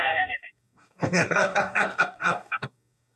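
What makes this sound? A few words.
laughter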